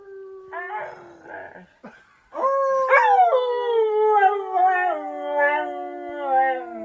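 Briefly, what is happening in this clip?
Husky-type dog howling in long drawn-out howls, each starting high and sliding down in pitch, with wavering, yodel-like stretches and short breaks between them.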